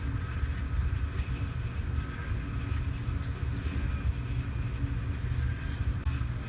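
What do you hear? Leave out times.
Cabin running noise of a Eurostar Class 374 high-speed train travelling at about 300 km/h.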